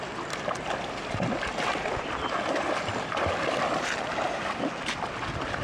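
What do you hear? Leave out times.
Shallow river water sloshing and splashing as a person and a dog wade through it over stones.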